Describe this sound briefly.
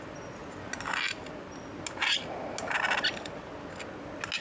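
Scattered light clinks, taps and scrapes of a small ceramic sauce bowl and hands against a stainless steel tray.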